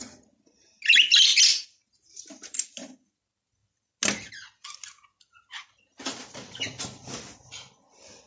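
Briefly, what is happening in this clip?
Plastic Lego pieces being handled and pressed together on a tabletop: scattered light clicks, taps and rattles.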